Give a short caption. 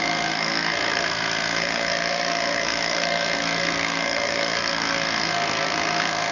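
Electric rotary hammer drilling into a concrete slab, running steadily at full speed.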